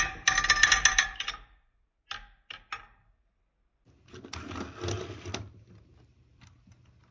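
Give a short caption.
Glass marbles rolling down a wooden wave-track slope with a low rumble and dropping into a toy truck's trailer, clinking against one another and the trailer bed.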